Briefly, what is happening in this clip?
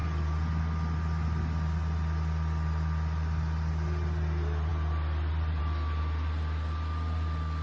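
Bobcat 743 skid steer running under load as it scrapes and pushes dirt. The engine hum is steady, with a higher whine above it that wavers in pitch, and a few sharp knocks come through.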